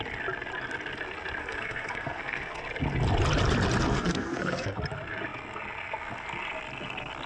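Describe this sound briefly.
Scuba diver breathing through an Atomic regulator underwater.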